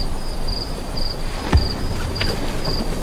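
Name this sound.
cricket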